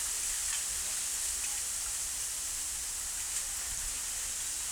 Soundscapes > Nature
Bamboo in the wind
Sounds of large bamboo stalks swaying and creaking in the wind, taken in Palmgarten Frankfurt.
ambience, bamboo, wind, natural-soundscape